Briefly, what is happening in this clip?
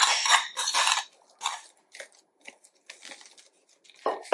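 A spoon scrapes wet crushed pineapple out of a small ceramic bowl into whipped cream.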